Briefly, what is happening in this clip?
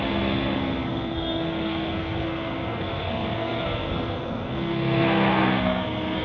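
Trim X-500 electric RC helicopter in flight: a steady high motor-and-gear whine over the chop of the main rotor.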